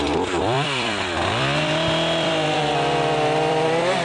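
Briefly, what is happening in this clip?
Petrol chainsaw cutting into a large gum tree stump. The engine revs up and down a few times, holds at high revs through the cut.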